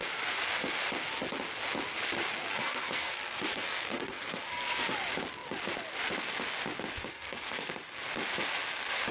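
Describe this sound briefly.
Fireworks display.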